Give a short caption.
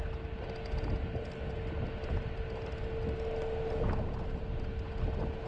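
Vehicle driving on a gravel dirt road: a steady low rumble of tyres and engine, with stones clicking and popping under the tyres.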